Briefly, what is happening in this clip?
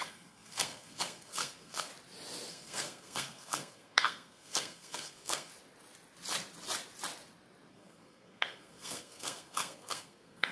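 Kitchen knife chopping mallow (khoubiza) leaves on a wooden cutting board: quick runs of sharp knocks, a few strokes at a time, with short pauses between runs.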